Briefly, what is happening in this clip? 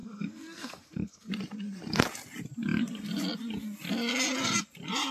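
Pig grunting over and over while it waits for food, with rustling of leafy greens being pulled from a woven feed sack.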